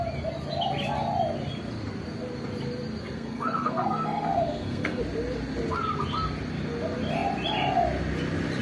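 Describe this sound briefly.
Caged pet doves cooing over and over.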